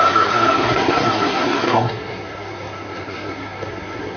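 CNC router's X-axis drive whining at one steady pitch as the gantry traverses a commanded 227 mm calibration move for Mach3's steps-per-unit setting, then gliding down in pitch and stopping about two seconds in as the axis decelerates to a halt. A faint steady hum remains.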